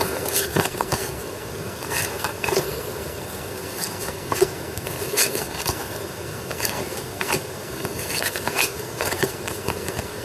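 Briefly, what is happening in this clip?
Trading cards being handled and slid past one another, with scattered light clicks of card stock.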